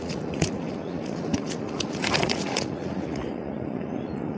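A run of light clicks and crackles over about the first three seconds, over a steady low rushing noise that carries on alone afterwards.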